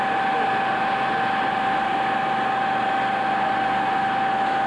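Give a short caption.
Lathes running in a production machine shop, with a steady drone and a constant high whine.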